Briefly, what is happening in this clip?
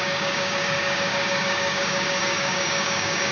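Twin General Electric TF34 turbofan engines of an A-10 Thunderbolt II running steadily on the ground: an even rushing noise with a steady high whine that holds the same pitch throughout.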